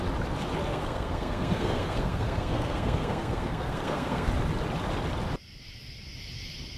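Steady rushing of a flowing stream, which cuts off abruptly a little under five and a half seconds in. A faint, steady chirring of night insects such as crickets follows.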